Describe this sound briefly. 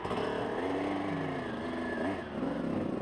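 Enduro dirt bike engine revving up and down over and over as the throttle is worked, ridden hard over rough, leaf-covered forest trail.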